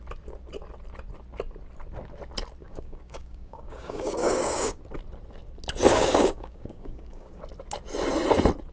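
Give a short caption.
Close-miked eating of rice cake soup with glass noodles: soft chewing clicks throughout.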